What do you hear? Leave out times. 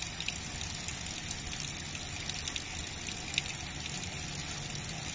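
Steady hiss of rushing water, with many faint scattered ticks.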